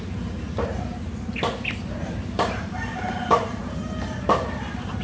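A chicken clucking, short sharp calls about once a second, over a steady low hum.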